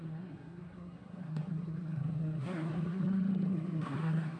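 A motor vehicle's engine hum that grows louder, peaks near the end and then drops away, as of a vehicle passing by.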